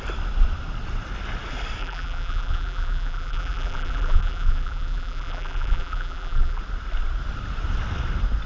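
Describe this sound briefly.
Wind rumbling on the microphone with irregular thumps, over small waves washing onto the sand at the water's edge.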